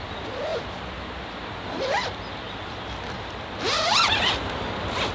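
Tent door zipper pulled in short strokes, each rising in pitch as it runs; the third and longest pull, about four seconds in, is the loudest.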